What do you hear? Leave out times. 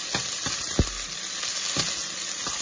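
Sliced onion and whole spices sizzling steadily in hot oil in a steel pan, stirred with a slotted metal spatula that scrapes and knocks against the pan.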